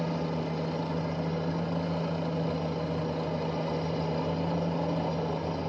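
Iseki rice combine harvester running steadily as it drives through the paddy cutting rice: an even, unbroken engine and machinery drone with a constant low hum.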